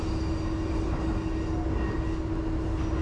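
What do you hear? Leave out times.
Inside a KiHa 11 diesel railcar under way: the steady drone of its diesel engine and running gear, with a constant hum and low rumble, and a few sharp clicks from the wheels and rails.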